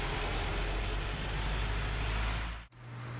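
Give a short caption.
Wind rushing over the microphone with tyre noise from a bicycle riding on a wet road.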